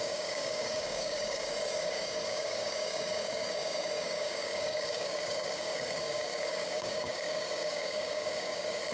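Steady hiss from a 3.5-inch-gauge live-steam locomotive in steam, acting as the steam supply. A single sharp click sounds about six and a half seconds in.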